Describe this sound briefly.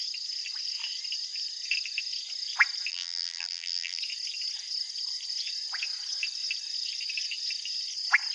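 Night chorus of crickets and frogs: a steady high-pitched insect trill.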